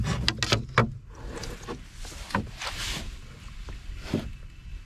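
Canoe paddle working the water: a few uneven splashes and drips off the blade, over a low steady rumble.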